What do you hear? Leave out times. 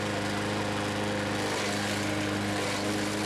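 Gasoline push mower engine running steady under throttle.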